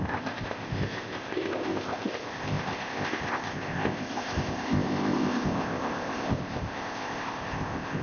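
Sea-Doo personal watercraft running at speed through a turn, its engine pitch shifting up and down with the throttle over the rush of spray and wake. Wind buffets the microphone.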